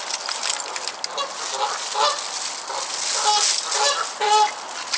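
Geese honking: a run of about six short honks, roughly half a second apart.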